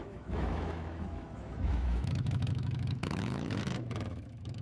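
A car engine running close by and being revved, its exhaust turning into a rapid pulsing note from about two seconds in.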